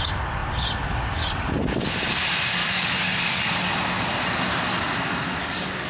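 Jet engines of a Boeing 737-800 (CFM56 turbofans) on final approach: a steady rushing whine with a low hum that comes in about one and a half seconds in and eases slightly toward the end. Before it, faint repeated bird chirps over a low wind rumble.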